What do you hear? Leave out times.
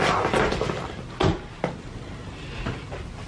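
Packaging being handled: a few sharp knocks and taps.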